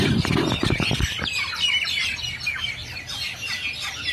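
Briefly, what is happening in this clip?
Many small birds chirping continuously in the background, with three short bursts of crinkling newspaper as a wrapped parcel is handled.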